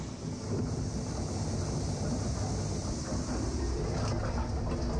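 Plastic shredder-granulator combination unit running under load, its gear-driven shredder rotor chewing solid plastic purge chunks above the granulator, with the conveying blower running. The machine noise is dense and steady, with irregular knocks and clatter that come more often from about four seconds in.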